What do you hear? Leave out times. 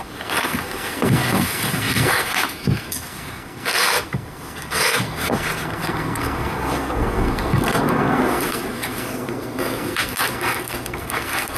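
Thin binding strips scraping and rubbing as they are pulled and worked through the woven bamboo of a winnowing basket, in irregular bursts with short clicks.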